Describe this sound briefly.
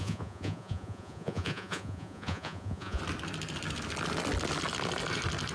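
Motorized plush toy mouse clattering across a wooden floor.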